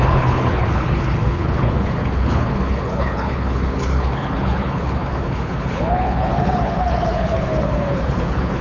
Puerto López, Meta, Colombia - Rio metica
A cargo ship is being parked on the riverside of Metica's river.
For a better audio resolution and other audios around this region take a look in here:
José Manuel Páez M.